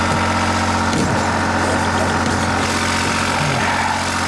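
Portable generator's small engine running at a steady idle, an even low hum. A brief clank about a second in.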